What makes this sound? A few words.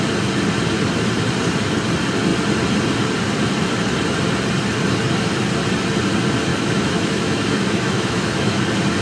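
fan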